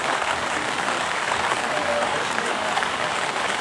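Steady hiss of outdoor background noise on the microphone, with a faint distant voice about two seconds in.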